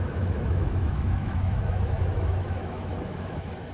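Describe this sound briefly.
Volvo B7TL Gemini double-decker bus's seven-litre six-cylinder diesel engine working hard under load, a loud low thrash heard from inside the bus.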